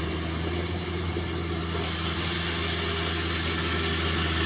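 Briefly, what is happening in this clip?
Heavy-machinery diesel engine running steadily at an even speed, a constant low drone.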